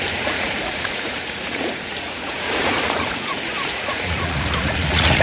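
Shallow water washing over a sandy shore, a steady outdoor wash with some wind. A few faint, short chirps come about three seconds in, and a low rumble rises about four seconds in.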